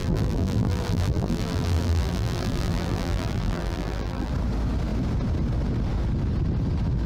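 Pioner plastic motorboat under way at planing speed: steady motor noise and water rushing along the hull, with heavy wind buffeting on the microphone.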